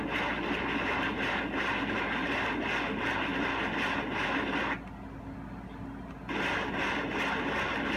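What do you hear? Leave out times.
Ultrasound machine's Doppler audio of blood flow in a young Doberman's heart: a rough whooshing, rasping noise that pulses with each heartbeat, from a dog with a grade 5/6 murmur caused by a patent ductus arteriosus.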